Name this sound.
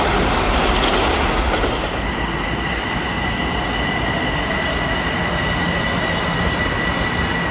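train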